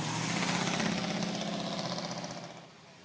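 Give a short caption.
First-generation Chevrolet Camaro convertible driving past.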